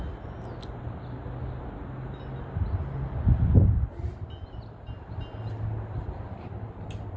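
A few short, high chiming notes ringing out at scattered moments over a steady low hum, with a loud low thump about halfway through.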